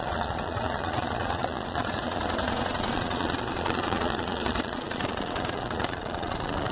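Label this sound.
tractor engine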